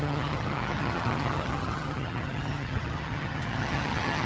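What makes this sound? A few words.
bus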